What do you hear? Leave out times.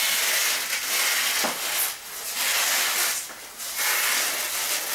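Clear plastic sheeting over shelving rustling and crinkling in irregular bursts as it is handled and pressed along the shelf edges.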